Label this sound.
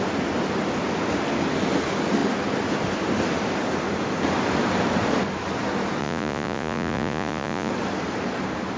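wind and water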